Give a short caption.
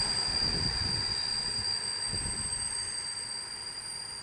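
Electric locomotive and a long rake of passenger coaches passing close along a station platform, rumbling and clattering over the rails.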